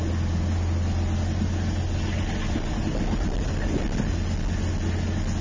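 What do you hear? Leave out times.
Vehicle engine running steadily as it drives, with a low, even drone and road noise.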